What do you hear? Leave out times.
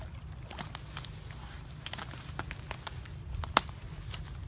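Creek water sloshing and splashing in bursts as a person wades and works a wooden stake in the shallows, with a few sharp knocks.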